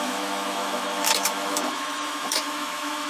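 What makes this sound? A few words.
hum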